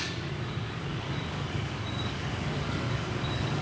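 Steady street traffic noise, a continuous low engine rumble from passing motorbikes and vehicles. A brief crackle right at the start.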